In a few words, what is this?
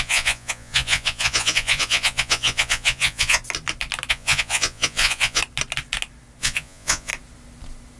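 mechanical keyboard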